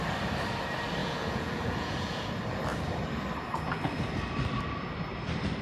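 Class 458 electric multiple unit pulling away from the station, its low rumble slowly fading as it recedes, with a faint whine and a few light clicks.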